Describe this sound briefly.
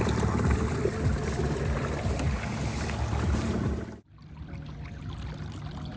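Water rushing and splashing around a phone held at the river surface from a moving canoe.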